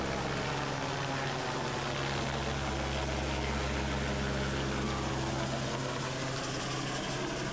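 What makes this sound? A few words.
helicopter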